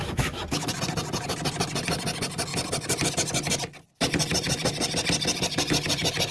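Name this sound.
wood abrading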